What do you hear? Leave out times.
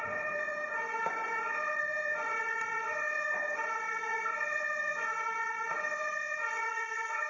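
Fire engine's German two-tone siren (Martinshorn) alternating steadily between a high and a low note and growing louder as it approaches.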